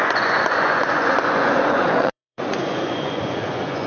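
Reverberant sports-hall ambience: a steady haze of spectator chatter with scattered sharp knocks from shuttlecock hits and footfalls on the wooden badminton court, and a few brief high shoe squeaks. The sound cuts out completely for a moment a little after two seconds in.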